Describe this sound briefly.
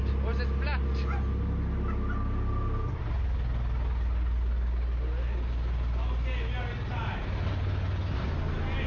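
Small open tour boat's motor running steadily as it heads into a sea cave, with people's voices speaking and exclaiming several times over it.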